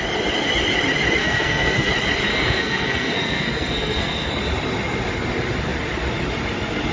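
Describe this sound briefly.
Train running along the track.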